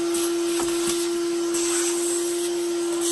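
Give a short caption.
Wet/dry shop vacuum running with a steady hum as its hose sucks dirt off the floor of a combine cab.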